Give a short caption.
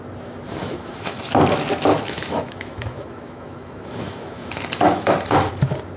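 Framed prints and their packaging being handled.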